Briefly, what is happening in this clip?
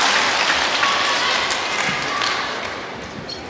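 Spectator applause and cheering in a table tennis arena, dying away steadily after a point, with a few faint knocks.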